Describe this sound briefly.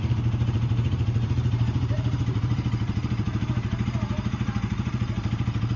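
Bajaj Pulsar NS200 BS6's 199.5 cc single-cylinder engine running through its exhaust.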